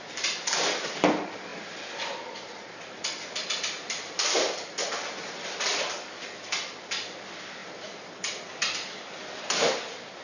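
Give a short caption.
Lego combat robots' spinning weapons striking each other.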